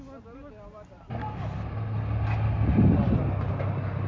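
Truck engine running with a low steady hum, cutting in suddenly about a second in and slowly growing louder, after faint voices at the start.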